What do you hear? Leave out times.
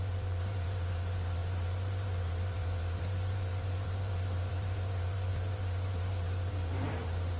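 Steady low hum with several faint steady higher tones above it, unchanging throughout.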